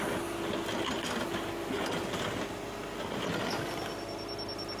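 Excavator running steadily while digging a trench, with a few sharp metal clanks about one, two and three and a half seconds in.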